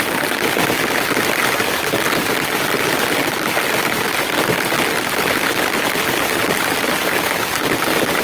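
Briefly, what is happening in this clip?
Rain pattering steadily, a dense even mass of small taps.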